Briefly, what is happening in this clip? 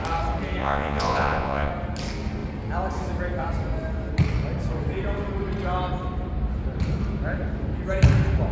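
Volleyball being struck by hands and forearms during a beach volleyball practice rally.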